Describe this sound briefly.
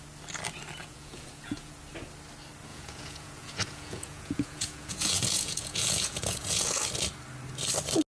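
Hands working a lollipop in small plastic bowls of jam and toppings.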